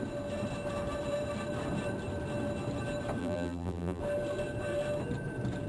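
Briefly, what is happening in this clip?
Kerr Stuart Wren-type narrow-gauge steam locomotive running along the track, heard from its footplate as a loud, steady rumble and rush.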